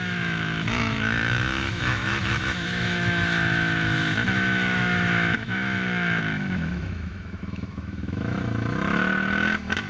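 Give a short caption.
Yamaha sport quad's engine under way, first at low revs.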